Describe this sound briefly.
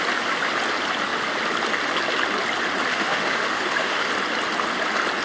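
Shallow river running over and between rocks: a steady rushing and burbling of moving water.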